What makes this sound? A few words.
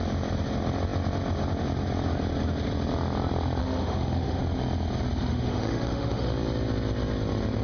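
ATV engine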